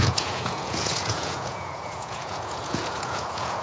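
Pruning shears snipping through a length of twine: one short sharp snip just after the start, then soft rustling of clothing and grass with a few faint clicks as the twine is handled.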